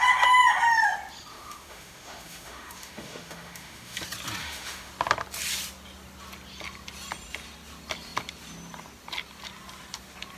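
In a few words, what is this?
rooster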